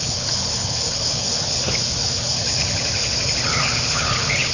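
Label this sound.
insects and birds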